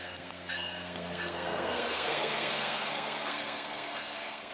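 Diesel freight locomotives running with a low engine drone. About two seconds in, a rush of passing-train wheel and rail noise swells over it. A short high ringing repeats throughout.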